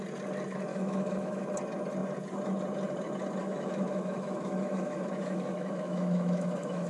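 A motor running steadily with an even, unchanging hum.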